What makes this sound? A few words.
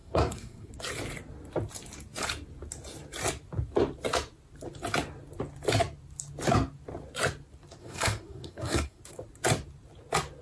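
slime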